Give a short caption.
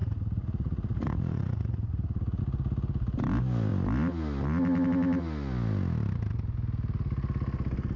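KTM 450 EXC Six Days single-cylinder four-stroke engine, fuel-injected, running through an Akrapovic silencer.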